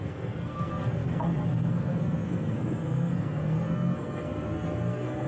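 SNCF Z 20500-series (Z2N) double-deck electric multiple unit standing at a platform, its onboard equipment running with a steady low hum. A short high tone sounds about a second in, and a thin high tone sets in about four seconds in.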